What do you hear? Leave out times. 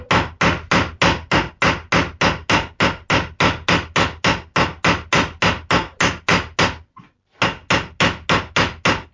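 Steel hammer blows riveting new cutting sections onto a walk-behind tractor mower's sickle-bar knife.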